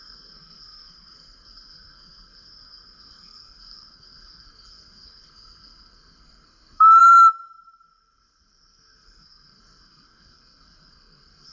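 One short whistled note blown on a pé de cabra tinamou call, used as a lure for the solitary tinamou (macuco). It rises slightly, then holds, about half a second long. Beneath it is a faint steady insect buzz that drops away just after the whistle.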